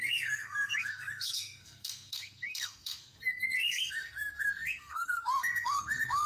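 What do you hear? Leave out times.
White-crowned white-rumped shama (Bornean murai batu) singing in bursts: whistled phrases that slide down in pitch, quick runs of repeated notes and short arcing whistles, mixed with sharp clicks and brief pauses between phrases.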